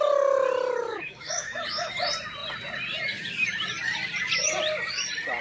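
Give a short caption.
Several caged white-rumped shamas (murai batu) singing at once, a dense mix of rapid chirps, trills and whistles.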